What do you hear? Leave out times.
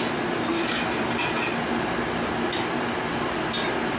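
Puppies knocking the hanging metal cans and chains of a puppy adventure box, irregular metallic clinks and clanks, some ringing briefly.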